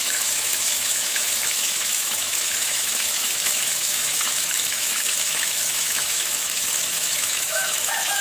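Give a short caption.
Flour-coated fish fillets frying in hot oil in a frying pan.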